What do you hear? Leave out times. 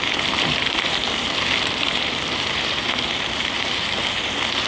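Steady hiss of a bicycle rolling along a street.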